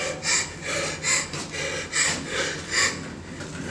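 A person panting in rapid, audible breaths, about two or three a second, in fear, then stopping abruptly.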